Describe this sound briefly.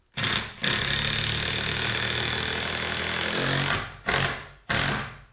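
Cordless impact driver driving a long lag bolt.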